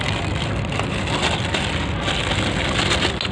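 Clear plastic packaging bag crinkling and rustling as it is handled and pulled off a small plastic wall-mount stand, with a few sharper crackles.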